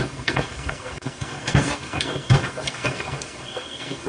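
Light clicks and taps as a laptop's CPU/GPU heat sink is unscrewed and handled on the motherboard, with two louder knocks a little under a second apart about halfway through.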